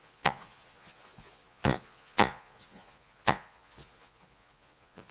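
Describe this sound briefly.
A cleaver chops through a raw duck's bones and meat onto a wooden chopping block: about twenty sharp, hard strikes at an uneven pace.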